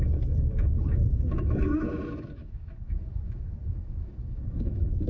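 Wind rumbling on the microphone of a camera in an open boat, with scattered small knocks and clicks from the boat and fishing tackle and a brief louder noise about one and a half seconds in.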